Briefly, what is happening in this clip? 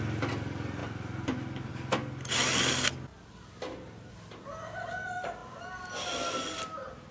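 Cordless drill-driver backing rusty screws out of a microwave's metal casing.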